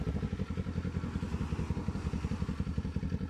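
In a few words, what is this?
motorcycle engine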